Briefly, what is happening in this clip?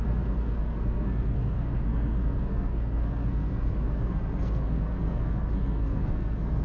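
A car driving at steady speed: a constant low rumble of road and tyre noise mixed with engine noise.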